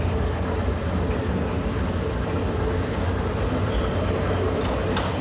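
Diesel train heard from on board as it runs along the track: a steady loud rumble with a faint constant hum, and one sharp click about five seconds in.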